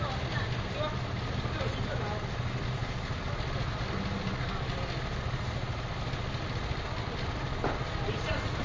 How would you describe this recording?
in the traditional market, Traffic sound